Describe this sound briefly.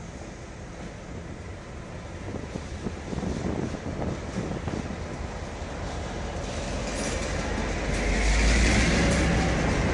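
Taiwan Railways R100-class diesel-electric locomotive R156 running as it approaches hauling new EMU800 cars.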